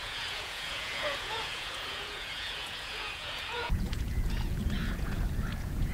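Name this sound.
birds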